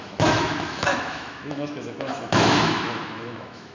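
Boxing gloves smacking into padded focus mitts: three loud punches, the first two about half a second apart and the third about a second and a half later, each echoing in the hall.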